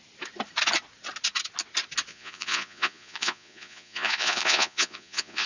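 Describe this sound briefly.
Irregular metallic clinks, clicks and short rattles of a spanner, bolts and small fittings as a return line filter housing is bolted onto a steel hydraulic oil tank.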